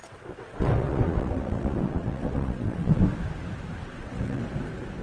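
Thunder: a sudden crack about half a second in, then a long rolling rumble, with rain underneath.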